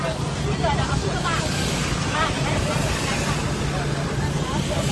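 A vehicle's engine running steadily at low speed, heard from inside the cab, with voices of a crowd talking in the background.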